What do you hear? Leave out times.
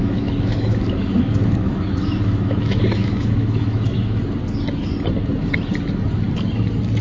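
Boat motor running steadily, a constant low hum.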